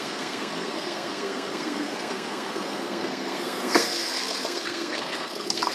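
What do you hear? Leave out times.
Elframo D40 commercial dishwasher in its wash phase: a steady rush of water spraying inside the closed tank, with louder swishes now and then.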